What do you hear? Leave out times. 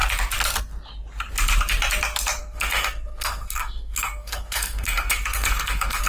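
Typing on a computer keyboard: quick runs of keystrokes.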